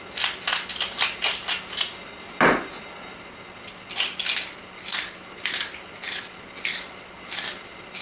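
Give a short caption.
Salt and pepper being applied over a bowl of cubed raw chicken. First a quick run of crisp rattling clicks.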